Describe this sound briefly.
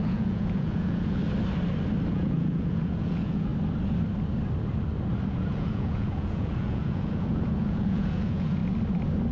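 Motorcycle engine running under way with wind noise over the microphone. An emergency siren sounds with it.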